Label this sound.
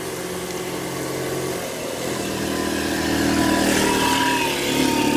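vehicle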